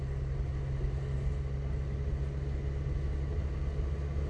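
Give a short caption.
Dennis Trident double-decker bus heard from inside the passenger saloon on the move: a steady, deep engine drone with road and body noise, unchanging throughout.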